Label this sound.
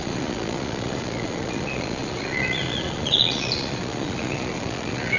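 songbird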